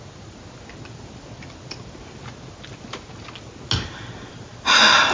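Red wine being gulped from a glass, with faint small clicks of swallowing, a sharp click about four seconds in, then a loud breathy exhale lasting about half a second after the drink.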